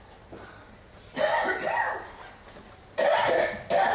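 A person coughing: a short coughing bout about one and a half seconds in, and another just before the end.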